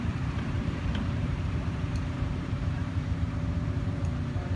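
Heavy diesel machinery engine running steadily, a low, even rumble with a constant hum.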